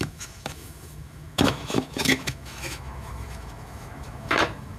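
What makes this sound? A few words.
plastic packaging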